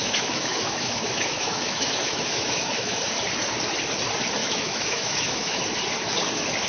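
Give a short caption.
Heavy rain pouring down in a steady, even hiss.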